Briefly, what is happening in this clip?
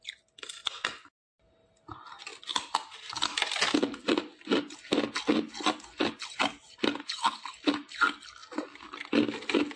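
Hard clear ice being bitten and chewed, a fast, uneven run of sharp crunches and crackles.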